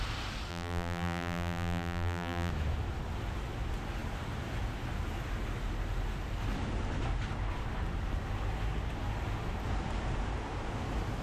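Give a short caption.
A car driving on rain-wet roads: a steady low rumble of road and engine noise under the hiss of tyres on wet tarmac.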